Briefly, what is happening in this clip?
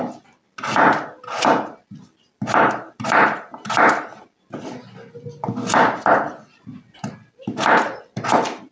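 Kitchen knife dicing peeled potatoes on a wooden cutting board.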